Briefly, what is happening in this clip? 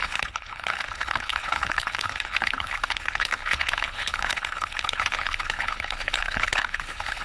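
Heavy rain striking close to the microphone in a dense, steady crackle of drops, with a low hum from the Yamaha XTZ 125 motorcycle underneath.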